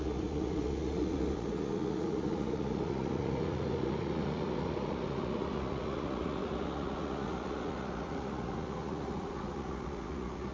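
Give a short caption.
SNCF BB 22200-class electric locomotive moving slowly with its coaches.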